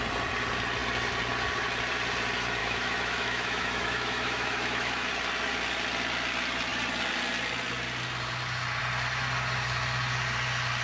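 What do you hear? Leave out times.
MTZ 892 tractor's four-cylinder diesel engine running steadily under load, pulling a plough through the soil; its note shifts a few times.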